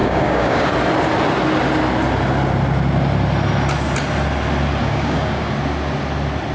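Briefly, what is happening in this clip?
An eight-car JR Shikoku 2000 series diesel multiple unit pulling out past the platform.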